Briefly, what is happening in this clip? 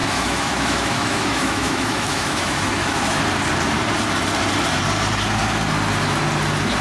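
Shallow oil sizzling steadily on a flat griddle as hotteok (Korean sweet-filled dough pancakes) fry, with a low hum underneath.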